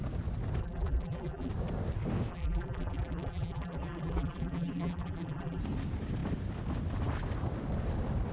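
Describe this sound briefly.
Steady heavy wind buffeting an action camera's microphone while a slalom windsurf board planes at speed over choppy water, with the rush of water under the board.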